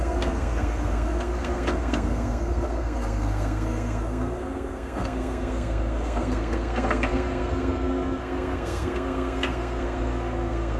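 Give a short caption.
Heavy diesel excavator engine running steadily under working load, its pitch shifting now and then, with a few sharp clanks.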